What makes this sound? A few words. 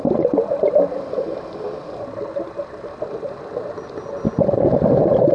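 scuba bubbles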